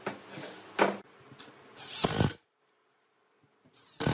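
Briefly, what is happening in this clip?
Cordless Makita 18V impact driver driving screws into wooden cabinet panels.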